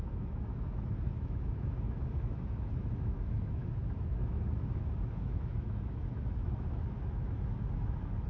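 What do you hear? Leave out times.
Steady road and tyre noise with a low engine rumble, heard inside a car cabin while cruising on a highway.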